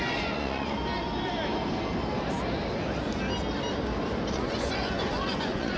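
Spectators' voices chattering and calling out along the parade route, over a steady low rumble of outdoor street noise.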